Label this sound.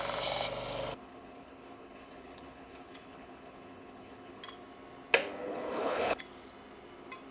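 bench grinder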